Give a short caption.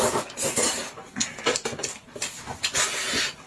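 Noodles being slurped in several hissy sucking bursts.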